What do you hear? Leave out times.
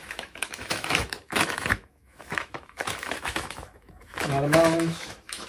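Packing wrap and a plastic parts bag crinkling and rustling as they are handled and opened, in irregular bursts.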